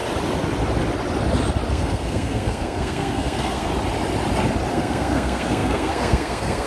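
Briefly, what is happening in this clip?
Rough sea surf breaking and washing over shoreline rocks, a steady rushing, with wind buffeting the microphone in low rumbles.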